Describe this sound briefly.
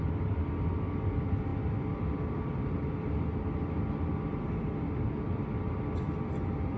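Airbus A320-214 cabin noise in flight: the steady rumble of its CFM56 engines and airflow heard from a seat over the wing.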